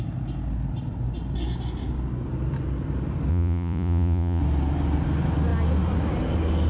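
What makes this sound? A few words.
truck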